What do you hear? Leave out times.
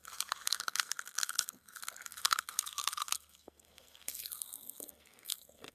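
Close-miked ASMR mouth sounds: popping candy crackling and being chewed right against the microphone, mixed with the crinkle of its paper packet, in irregular bursts.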